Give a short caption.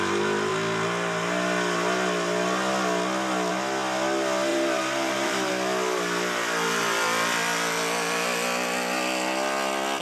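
Big-block V8 of a Ford pickup pull truck at full throttle, dragging a weight-transfer sled. Its revs climb in several steps through the run.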